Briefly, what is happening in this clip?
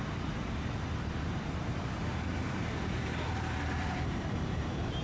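Steady engine rumble with a low hum.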